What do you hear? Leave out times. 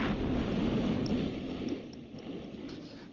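Wind buffeting the microphone of a camera moving fast downhill on skis, a low rumble that swells and eases, with skis scraping over packed snow.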